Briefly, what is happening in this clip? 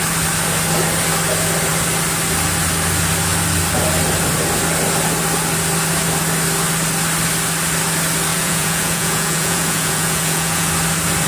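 Large log band sawmill running steadily, a loud constant machine noise with a steady low hum.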